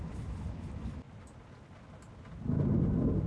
thunder recorded whilst inside my house